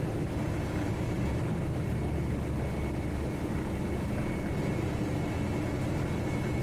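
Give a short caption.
Bus in motion, heard from inside the cabin: a steady engine and road rumble with a faint steady whine.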